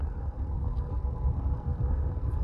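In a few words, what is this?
wind noise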